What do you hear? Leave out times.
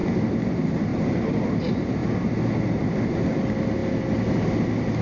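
Cabin noise inside an Airbus A350-941 on final approach: a steady loud rush of air over the fuselage with the Rolls-Royce Trent XWB engines' hum and a faint steady whine.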